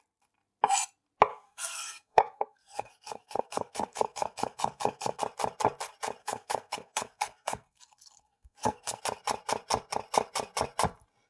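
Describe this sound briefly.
Santoku knife rapidly chopping onion on a wooden cutting board.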